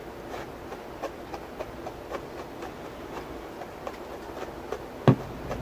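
A grooming brush drawn in short strokes through an Angora rabbit's wool, making faint light ticks about two or three a second, with one sharper click about five seconds in.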